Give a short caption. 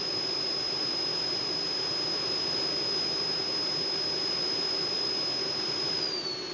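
Schübeler electric ducted fans running during a ground test of newly fitted Castle ESCs: a loud, steady high whine over rushing air.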